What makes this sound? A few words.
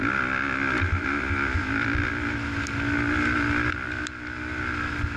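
ATV engine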